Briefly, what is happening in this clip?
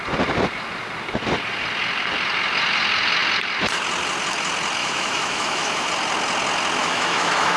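Motor vehicle traffic.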